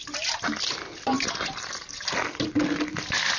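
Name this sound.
water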